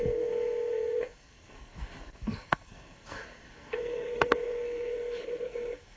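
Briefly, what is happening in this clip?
Phone ringback tone playing through a phone's speaker while a call rings out.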